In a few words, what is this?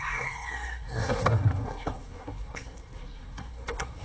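rooster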